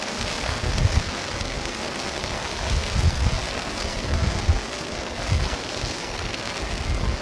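Heavy rain falling with a steady hiss, with irregular low rumbles of wind buffeting the microphone.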